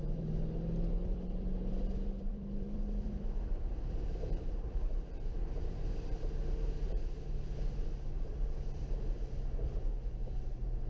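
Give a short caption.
Mercedes SLK 55 AMG's V8 engine driving along a wet road, heard from inside the car over a steady low rumble of road and tyre noise.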